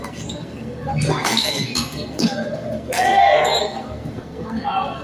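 Badminton rally in a large hall: several sharp racket strikes on the shuttlecock and short squeaks of shoes on the court floor. A voice calls out loudly about two and a half seconds in, with other voices around it.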